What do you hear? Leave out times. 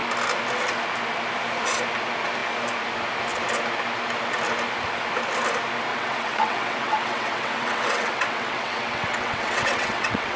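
Steady mechanical hum, with a few faint taps and soft scrapes from a tool drawn through wet acrylic paint on a canvas.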